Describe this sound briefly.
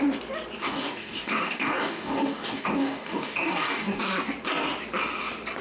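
Two six-week-old Shih Tzu puppies play-fighting.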